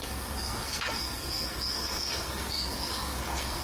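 A bird chirping a run of short high notes, over a steady low rumble, with one sharp click about a second in.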